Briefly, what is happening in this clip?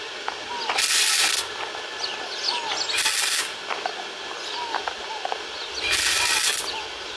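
Flux-core wire welder (Titanium Easy-Flux 125) arc welding steel in a series of short runs.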